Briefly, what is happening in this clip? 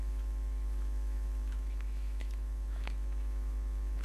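Steady electrical mains hum picked up by the recording, with a few faint clicks scattered through it.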